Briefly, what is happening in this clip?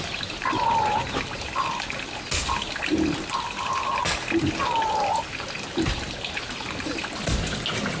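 A hoe chopping into loose soil.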